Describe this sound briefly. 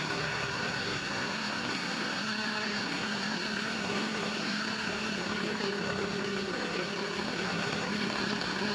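Cordless power tool running steadily as it cuts into the wall along a marked outline, with a motor whine.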